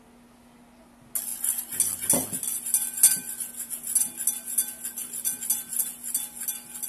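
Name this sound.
whisk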